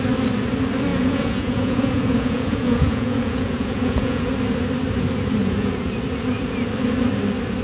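Honeybees buzzing at a hive entrance, many flying at once during an orientation flight, giving a steady low hum.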